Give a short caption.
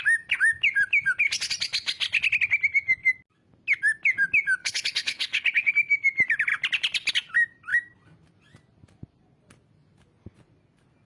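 Caged male leafbird (cucak ijo) singing four loud phrases in two pairs.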